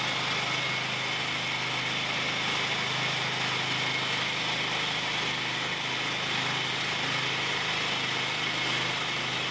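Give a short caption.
Petrol engine of a chain sawmill running steadily at speed, driving the saw chain through a log in a lengthwise cut, with a continuous high chain whine over the engine hum.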